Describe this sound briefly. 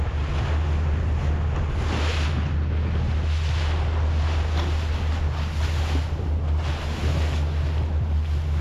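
A boat under way: its engine gives a steady low hum while wind buffets the microphone and water rushes past the hull in repeated surges.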